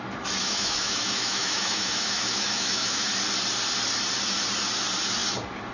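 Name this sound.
water tap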